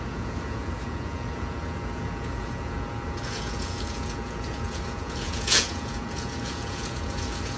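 Small plastic parts bags rustling and crinkling as they are picked up and handled, with one louder crinkle near six seconds in. Under it runs a steady low hum with a faint thin whine.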